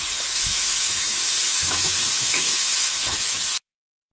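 Diced bacon sizzling as it fries in a metal pot, with a wooden spoon stirring it and knocking against the pot a few times. The sound cuts off suddenly near the end.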